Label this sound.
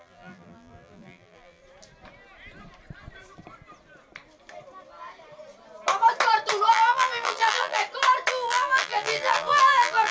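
clapping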